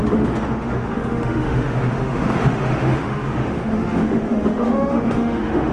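Steady, loud rumbling background din with a low hum underneath and faint, indistinct voices now and then.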